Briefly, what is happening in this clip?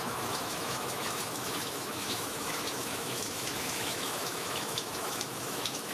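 Handheld shower head spraying water over a kitten in a bathtub.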